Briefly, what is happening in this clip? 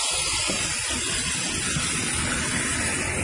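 Wind rushing over the microphone of a moving motorcycle, with a low rumble beneath.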